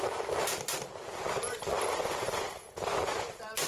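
Gunshots from a handgun and an AR-style rifle: two sharp shots close together about half a second in and another just before the end, over a loud rushing noise.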